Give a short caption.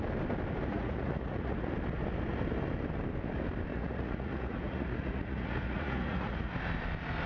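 Ducati DesertX's 937 cc V-twin engine running under way, its pitch rising and falling with the throttle, buried in heavy wind rush on the onboard camera's microphone. The engine is still in its break-in period.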